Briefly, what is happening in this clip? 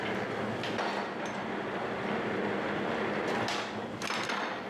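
Confectionery workshop machinery running steadily.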